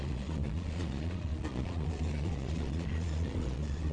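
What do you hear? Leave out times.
Empty freight wagons of an Indian Railways goods train rolling past, their wheels clattering steadily over the rail joints with a continuous low rumble.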